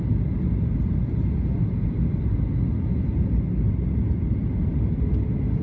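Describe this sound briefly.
Steady cabin noise inside a Boeing 737 on approach: engine and airflow noise, heaviest in the low end, heard from a window seat over the wing with the flaps extended.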